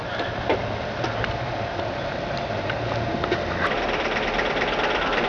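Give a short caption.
Steady background noise, an even hiss with a few faint clicks.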